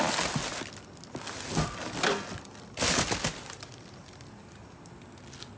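Plastic film and packing wrap crinkling in a few short bursts as exhaust parts are handled in their box.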